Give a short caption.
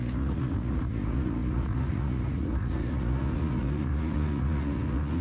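Motocross bike engine running hard under race riding, its pitch rising and falling again and again with throttle and gear changes.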